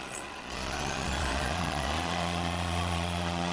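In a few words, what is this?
garbage truck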